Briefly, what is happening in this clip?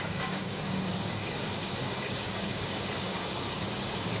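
Steady low mechanical hum, like an engine or motor running, under a constant wash of background noise.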